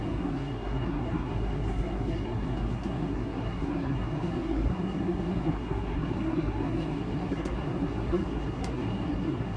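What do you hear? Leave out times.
Steady in-flight cabin noise of a Boeing 737-900ER at altitude, heard from inside the cabin: an even rumble of airflow and CFM56-7B turbofan drone, with a faint steady high whine.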